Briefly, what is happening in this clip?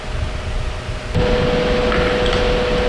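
Handling noise: a cardboard pedal box rustles and scrapes, with a click or two.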